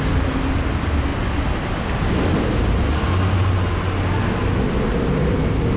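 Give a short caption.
City street traffic: a steady wash of passing cars.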